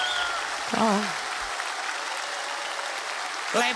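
Studio audience applauding after a sung performance, with one short call from a voice about a second in.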